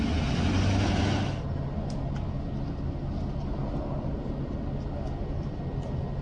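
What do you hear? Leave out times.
Street-scene audio of police vehicles running, a steady engine and traffic rumble.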